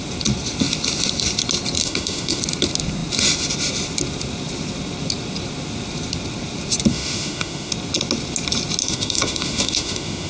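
Small irregular clicks and scratches of a precision Phillips screwdriver seating and turning tiny screws in a Samsung Galaxy S4's rear housing, with fingers handling the phone. The clicks come in two busy spells with a quieter stretch in the middle.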